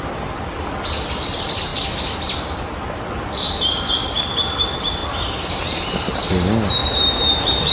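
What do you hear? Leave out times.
Male blue-and-white flycatcher singing.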